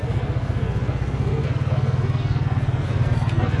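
A steady low engine rumble, even and unbroken, from a motor vehicle idling, with faint voices behind it.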